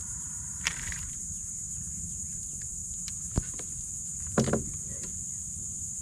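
A steady, high-pitched insect chorus with a few short clicks and knocks, and a brief louder rustle just before the end, from a small snook being handled and unhooked.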